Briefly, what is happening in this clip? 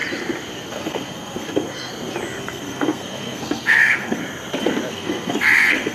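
Chestnut-winged cuckoo giving its loud call.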